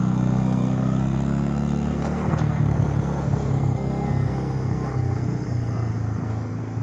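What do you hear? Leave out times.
The homemade ATV's 250cc engine running under changing throttle, its pitch rising and falling as it drives on a dirt track.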